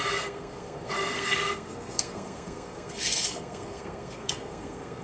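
Metal scraping and rubbing, three short rasping strokes with a couple of sharp clicks, as the resonance tube's metal water reservoir can is shifted on its stand rod to raise and lower the water in the tube. A faint steady tone runs underneath.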